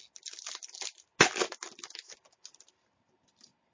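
Crinkling and crackling of a trading-card pack's wrapper being torn open and the cards pulled out. A dense run of crackles with one sharp, loud crack about one and a half seconds in, dying away after about three seconds.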